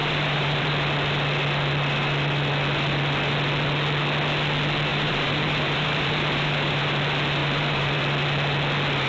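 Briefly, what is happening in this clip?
Motor and propeller of a radio-controlled Super Cub model airplane, picked up by a camera mounted on the plane itself with heavy wind rush: a loud steady drone with a faint high whine.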